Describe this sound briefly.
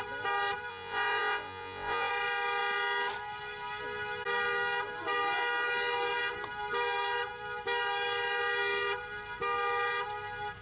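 Car horns sounding in long held blasts with short breaks between them, two pitches blaring together.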